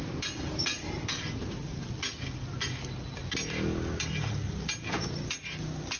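Steel cleaver chopping vegetables on a hot flat tawa griddle: sharp metal-on-metal clacks, irregular, about two a second, over the steady sizzle of oil.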